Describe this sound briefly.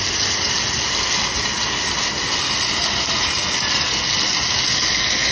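Gas stove burner running under a stainless steel pan of water: a steady low rumble with a hiss over it.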